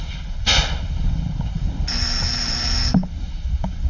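A doorbell buzzer sounds for about a second and cuts off with a sharp click, after a brief rustle of movement.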